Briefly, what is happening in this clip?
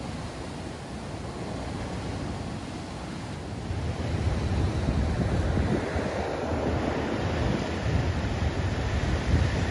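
Rough sea surf: waves breaking and washing in foam over a stony shore and against a concrete harbour wall, a continuous rushing noise that swells with each set.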